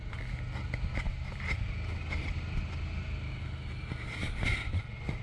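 Vehicle engine running steadily at low revs, with a few brief knocks or rattles.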